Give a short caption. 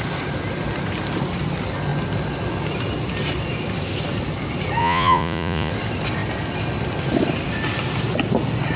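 Steady high-pitched chorus of insects.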